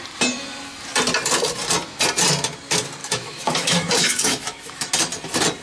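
Thin sheet-steel patch panel being handled and pressed down over a rust-repair cut-out in a 1995 Suzuki Sierra's floor pan. It clatters and knocks against the metal in quick, irregular knocks, several a second.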